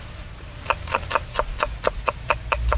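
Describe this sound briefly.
Cleaver knocking on a wooden chopping block.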